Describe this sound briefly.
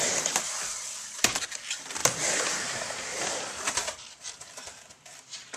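Skateboard wheels rolling on a wooden mini ramp, broken by several sharp clacks of the board and trucks hitting the ramp.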